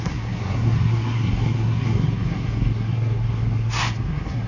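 A steady low mechanical hum, like a motor running, with a single sharp click about four seconds in.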